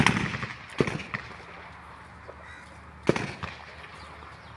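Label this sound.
thumps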